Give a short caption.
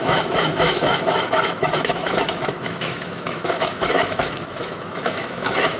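Wire whisk beating carrot cake batter in a bowl as the flour is mixed in: a fast, continuous run of scraping clicks with a couple of short pauses.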